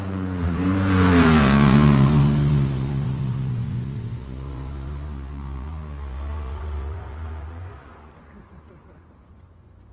Brands Hatch GP Circuit, West Kingsdown, Longfield, UK - wsb 2004 ... superbike practice ...
wsb 2004 ... superbike practice ... one point stereo mic to minidisk ... time approx ...
July 2004